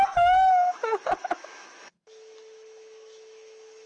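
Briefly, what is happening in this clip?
Domestic cat giving a long, drawn-out meow that falls in pitch.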